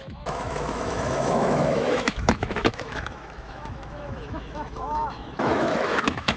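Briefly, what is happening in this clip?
Skateboard rolling on rough asphalt and grinding a concrete ledge, with many sharp clacks from the tail popping, the trucks hitting the ledge and the board landing, over repeated frontside Smith grind attempts.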